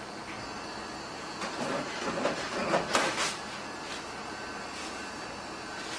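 Paper towel rustling and scraping as a wet floor spot is wiped dry, a short run of strokes in the middle, over a steady ventilation hum.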